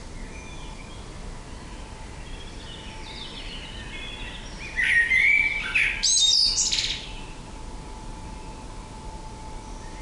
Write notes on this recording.
amsel, blackbird, vogelweide, waltherpark, st. Nikolaus, mariahilf, innsbruck, stadtpotentiale 2017, bird lab, mapping waltherpark realities, kulturverein vogelweide